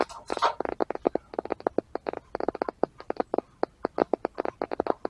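Ratcheting torque wrench clicking in quick runs of short, sharp clicks as it turns the 15 mm rear axle nut of a fatbike.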